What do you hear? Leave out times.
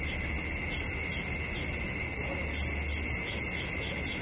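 Night chorus of crickets and frogs: a steady, dense, high-pitched drone with a rapid pulsing call running through it, over a faint low hum.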